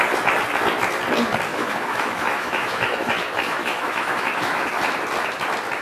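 Audience applauding with sustained clapping after a lecture, tapering off near the end.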